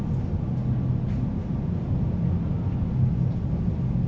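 Electric mobility scooter driving forward, its motor and drive running as a steady low hum.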